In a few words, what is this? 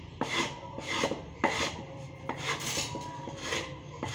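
sanding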